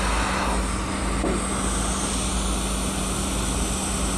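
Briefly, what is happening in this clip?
Hot air rework station blowing a steady stream of air while desoldering a small surface-mount resistor, with a steady hum under the rushing.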